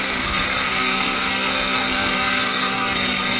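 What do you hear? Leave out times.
Ski-Doo snowmobile engine running at a steady cruising speed, with wind rumbling on the microphone.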